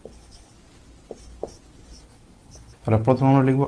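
Felt-tip marker writing numbers on a whiteboard: faint scratching strokes with a few light taps of the tip.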